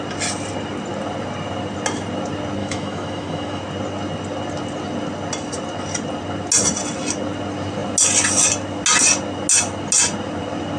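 Wooden chopsticks scraping and clacking against a wok as noodles are pushed out into a bowl. Mostly faint at first, then a sharp clack about six and a half seconds in and a run of short scrapes and knocks, with one more click near the end.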